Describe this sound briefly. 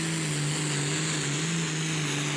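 John Deere 8410 pulling tractor's diesel engine running at full load, its note wavering.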